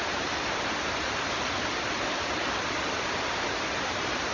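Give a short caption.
Large waterfall pouring over a rock ledge onto rocky rapids: a steady, unbroken rush of falling water.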